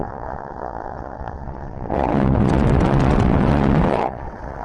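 Wind buffeting the camera microphone on an exposed mountaintop. A much louder gust runs from about two seconds in to just past four seconds, then drops back.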